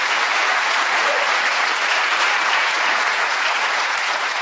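A large audience clapping steadily, easing off slightly near the end.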